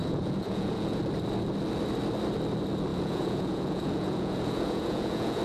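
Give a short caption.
Dirt-track stock car's engine running hard at racing speed, heard from inside the cockpit. Its pitch rises and falls and it eases off briefly several times. A steady high-pitched whine runs under it.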